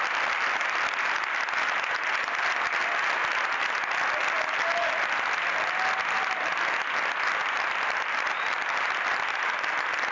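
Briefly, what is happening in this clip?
A large cinema audience applauding, steady and sustained.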